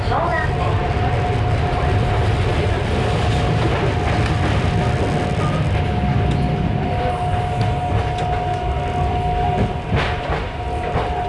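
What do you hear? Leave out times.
Yokohama Municipal Subway 3000A train heard from inside the car while running at speed: a dense low rumble of wheels on rail under a steady high whine from its Mitsubishi GTO-VVVF traction inverter.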